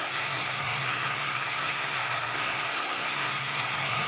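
Corded electric drill running at a steady speed, boring a hole into a plastered wall.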